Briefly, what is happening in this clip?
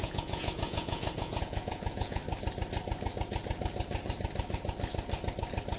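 An engine running steadily with a fast, even pulse.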